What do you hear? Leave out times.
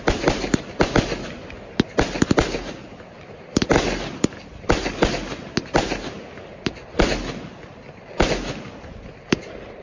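Fireworks going off.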